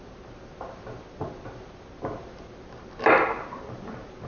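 Kitchen knife cutting through celery stalks onto a wooden cutting board as the ends are trimmed off: a few light taps, then one sharp, louder chop about three seconds in.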